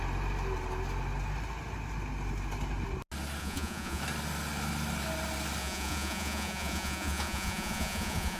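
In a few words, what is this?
excavator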